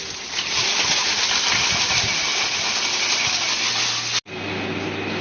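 Water spraying from a garden hose, a steady hiss as it lands on plants and gravel. About four seconds in it cuts off suddenly, giving way to a low steady hum.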